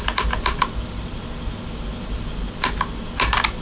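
Computer keys tapped in short, sharp clicks: a quick run of about half a dozen in the first second, then a few more near the end.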